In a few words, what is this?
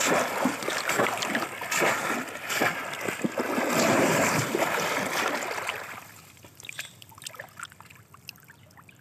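water splashing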